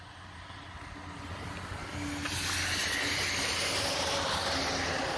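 A motor vehicle passing by: engine and road noise swelling to a peak about four seconds in, then slowly fading, over a steady low hum.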